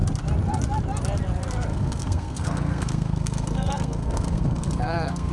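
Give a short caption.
Hooves of racing horses clattering rapidly on an asphalt road as they pull light two-wheeled racing sulkies at speed.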